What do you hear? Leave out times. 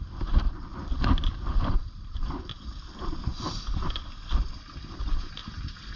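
Husqvarna FE 250 four-stroke single-cylinder dirt bike being ridden off-road. The engine note surges and drops unevenly, with repeated knocks and clatter and wind buffeting on the microphone.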